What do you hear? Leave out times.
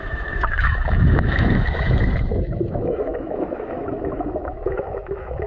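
Underwater sound picked up by a camera held by a snorkeler: a low, muffled water rumble with bursts of bubbling and gurgling.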